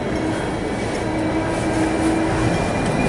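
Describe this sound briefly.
Hong Kong double-decker electric tram running on its street tracks.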